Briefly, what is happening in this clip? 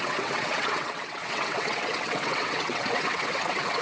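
Small natural waterfall, a cascade of running water, rushing and splashing steadily.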